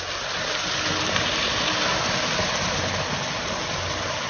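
Sprite soda poured into a hot wok of sautéed ground beef and hotdog, sizzling and fizzing as it hits the pan. The hiss swells about half a second in and then holds steady.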